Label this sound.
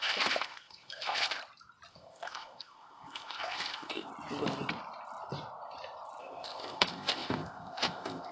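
water splash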